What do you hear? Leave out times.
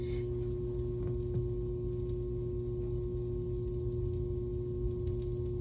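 A steady electrical hum carrying one constant mid-pitched tone.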